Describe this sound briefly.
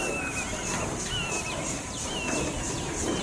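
Horse's hoofbeats on soft sand arena footing, growing fainter as the horse moves away.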